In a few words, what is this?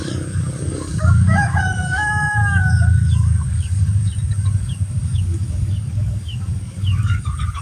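rooster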